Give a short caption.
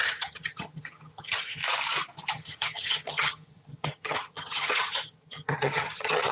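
Cardboard and wrapper packaging rustling and tearing as a box of trading cards is opened and the card stack slid out and handled.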